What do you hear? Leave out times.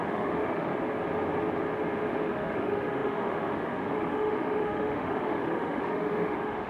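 A twin-engine jet airliner climbing away after takeoff, its engines a steady low rumble.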